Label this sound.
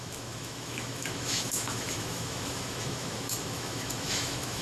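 tweezers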